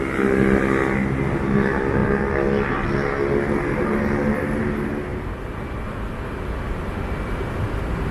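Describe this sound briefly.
Road traffic: the steady hum of vehicles on the street.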